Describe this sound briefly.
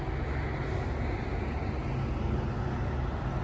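Heavy diesel log truck idling steadily, a low, even engine hum.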